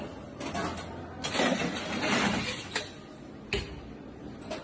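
Basil and lime being muddled in a metal cocktail shaker tin: a grinding, scraping stretch in the middle, with sharp metallic knocks and clinks of bar tools before and after.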